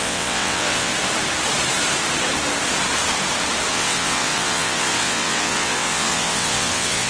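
Heavy rain pouring down, a loud steady hiss with no let-up.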